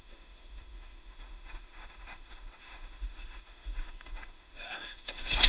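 Go-kart's small 5–6 hp engine being restarted. There is only a low rumble and faint knocks while it is off, then a loud burst near the end as it starts right up and runs with a fast, even firing beat.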